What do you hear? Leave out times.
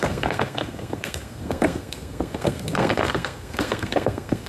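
Woven plastic feed sack crinkling as it is handled, with irregular short clicks of small scissors snipping loose threads.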